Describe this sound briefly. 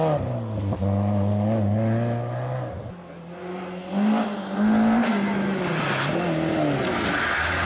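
Small rally cars' engines revving hard on a snowy stage.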